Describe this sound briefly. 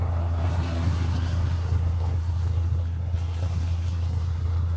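Steady low rumble of a vehicle's engine running.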